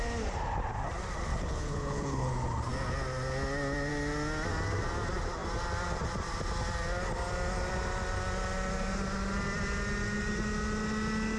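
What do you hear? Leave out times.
Rotax Max Junior 125cc single-cylinder two-stroke kart engine at racing speed, close up.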